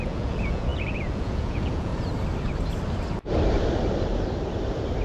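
Steady rushing wind on the microphone, with small birds chirping in short, repeated calls. The sound cuts out for an instant about three and a half seconds in.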